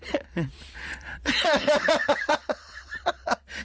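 Speech only: voices talking that the transcript did not pick up, possibly with a little chuckling.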